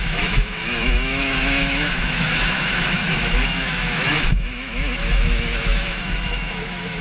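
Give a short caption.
2017 KTM 250 SX two-stroke single-cylinder engine revving up and down repeatedly as the dirt bike is ridden hard around a motocross track, with low buffeting and thumps on the onboard camera microphone.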